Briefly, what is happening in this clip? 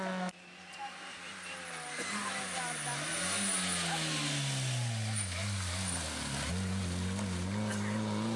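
Small rally hatchbacks' engines revving hard through the gears. The pitch climbs on each burst of throttle and drops sharply as the car brakes and shifts down, several times over.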